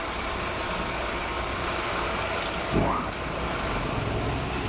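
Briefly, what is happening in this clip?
Hydraulic power unit of an MW 808II motor-wrecking machine running steadily, an electric motor driving its hydraulic pump while the machine works a motor stator.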